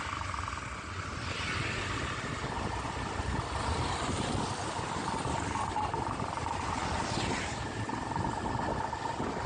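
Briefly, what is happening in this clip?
Motorbike engine running steadily while riding along a road, its drone mixed with road and rushing-air noise.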